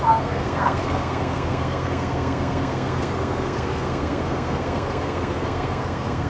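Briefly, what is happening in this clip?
Inside a 2010 NABI 40-SFW transit bus under way, with its Cummins ISL9 diesel engine running steadily under road and tyre noise. A few sharp clacks cut through.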